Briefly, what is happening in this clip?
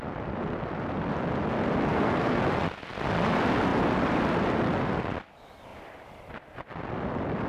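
Wind rushing over the microphone of a camera mounted on an RC plane in flight. The loud, noisy rush surges and falls away several times, with a few brief sudden drops.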